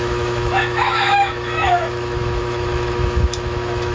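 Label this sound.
rooster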